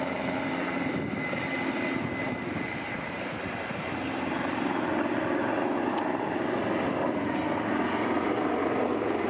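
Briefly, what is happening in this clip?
AgustaWestland AW189 twin-turbine helicopter flying overhead and turning away: steady rotor and turbine noise.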